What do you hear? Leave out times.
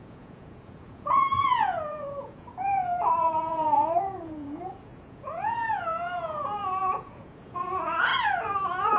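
An infant's high-pitched squealing vocalisations: four drawn-out, wavering calls, mostly falling in pitch, with short pauses between them.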